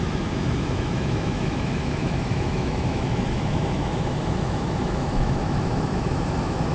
Koluszki, Poland - waterfall
Zoom H4n, dam on the river Mroga.
11 July 2012